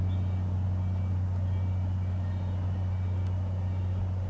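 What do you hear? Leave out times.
Leonardo AW139 helicopter's twin turboshaft engines running on the ground during an engine run: a steady deep drone with a faint high-pitched whine above it.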